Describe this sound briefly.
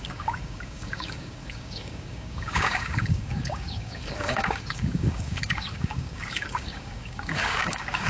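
Hands groping through shallow muddy water and mud, giving faint, scattered sloshes and splashes.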